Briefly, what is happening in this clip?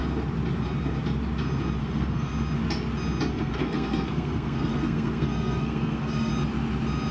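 Motor grader's diesel engine running steadily under load as its blade scrapes and pushes loose soil and gravel, with a reversing alarm beeping at regular intervals throughout.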